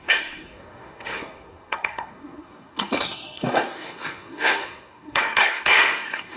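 Hammer blows on a punch driving the old crankshaft seal out of a Stihl 041 chainsaw crankcase half: about a dozen irregular sharp metallic strikes, some with a short ring, coming closer together near the end.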